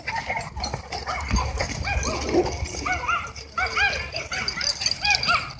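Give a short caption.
German shorthaired pointers play-fighting at close range: a run of short growls and whines throughout.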